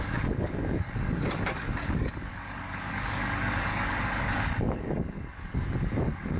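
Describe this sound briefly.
A Volvo timber lorry's diesel engine runs steadily, driving the hydraulics of its Loglift crane as it loads logs. A few short sharp knocks come through.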